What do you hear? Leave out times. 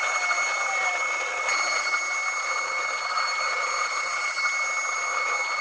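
CNC router spindle carving a relief into a wooden panel.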